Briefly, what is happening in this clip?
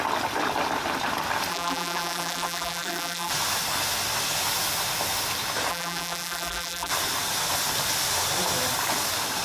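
Hot oil sizzling and bubbling as a spinach (palak) puri deep-fries.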